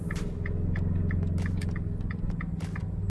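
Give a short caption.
Fiat 500 engine heard from inside the cabin.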